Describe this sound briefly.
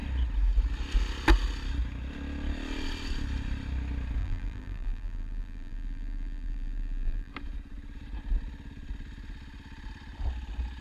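A vehicle engine running with revs rising and falling, with clatter.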